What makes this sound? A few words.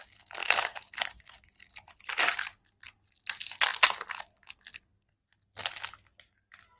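candy wrapper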